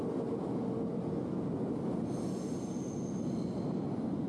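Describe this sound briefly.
Nankai electric commuter train accelerating away from the platform.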